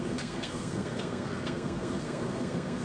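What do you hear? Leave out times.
Metal spatula clanging and scraping against a wok as rice noodles for pad thai are stir-fried, with sharp irregular strikes over the steady roar of the gas wok burner.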